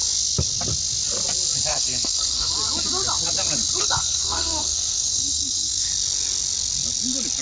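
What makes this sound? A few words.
cicada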